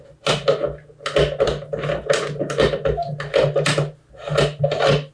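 A camera's metal body being screwed by hand onto a filter wheel's threaded adapter: irregular small metallic clicks and scrapes, two or three a second.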